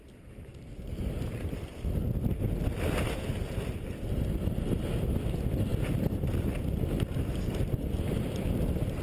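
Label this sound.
wind noise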